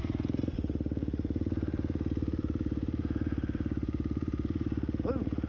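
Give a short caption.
Husqvarna dirt bike engine running at low speed as the bike rolls over rough grass.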